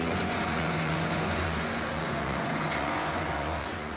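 A motor engine running with a steady low hum, slowly fading over the few seconds.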